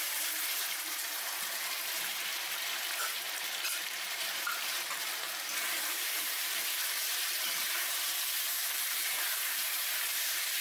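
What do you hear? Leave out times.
Beef strips and pineapple chunks sizzling in a stainless steel wok, stirred with a metal spatula.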